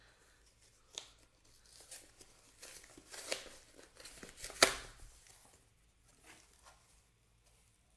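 Cardboard box of coin rolls being torn open by hand: cardboard and tape ripping and flaps crinkling in scattered scrapes and clicks, with one sharp, loud rip about four and a half seconds in.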